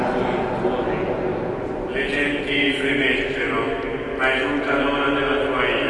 Perugia, Italy - inside the church
a minute inside the church while the mess was going on. reverbs.